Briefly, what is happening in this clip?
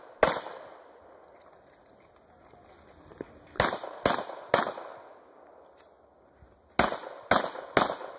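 Gunfire from a competitor's gun during a multi-gun stage.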